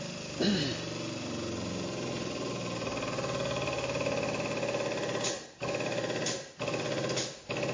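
Pump of a body-jig dozer running steadily as it pulls a crash-damaged car chassis leg, then worked in several short bursts that each cut off sharply, before it stops near the end.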